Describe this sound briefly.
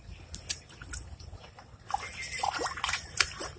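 CRIJAF nail weeder's iron nail assembly being dragged through muddy standing water in a rice field, giving faint sloshing and splashing in a few uneven strokes.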